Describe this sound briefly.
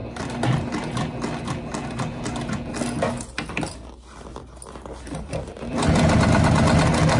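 Juki TL2010Q semi-industrial straight-stitch sewing machine stitching a seam through layered fabric.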